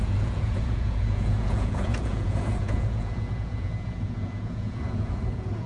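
Coaxial-rotor Kamov helicopter overhead, its rotors beating low and steady, then fading slowly over the last few seconds as it climbs away.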